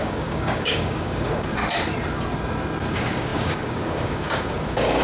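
A few sharp metallic clicks and taps of a tool and the headlight bracket hardware while a motorcycle headlight is fitted to its fork bracket. Near the end, a much louder steady noise starts abruptly.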